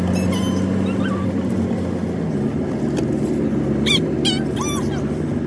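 Car running, heard from inside: a steady engine and road drone whose pitch drops about two and a half seconds in, with short high chirps over it.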